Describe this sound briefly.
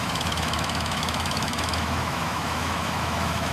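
Crop Star NSG 930 combine harvester running at work, cutting and threshing paddy: a steady, loud machine drone, with a higher hiss that swells and fades a few times.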